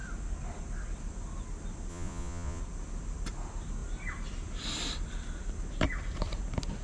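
Birds calling with a few short chirps and one rising call over a steady low background rumble. There are a few sharp clicks near the end.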